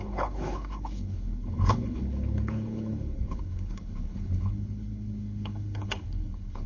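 Scattered small clicks and scrapes of hands and an open-end wrench working the plastic hose fittings of an in-line air filter as it is taken out, over a low steady hum.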